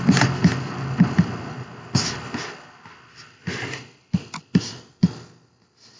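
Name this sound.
clicks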